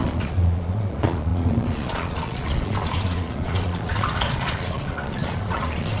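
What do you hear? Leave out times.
A cleaning cloth being dipped, swished and squeezed in a basin of soapy water, with irregular small splashes and drips.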